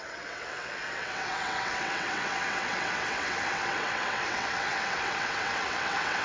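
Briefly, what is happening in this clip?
Hot-air heat gun switched on with a click.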